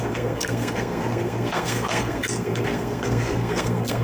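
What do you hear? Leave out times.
Close-up eating sounds of a person chewing food: irregular wet mouth clicks and smacks, with a steady low hum underneath.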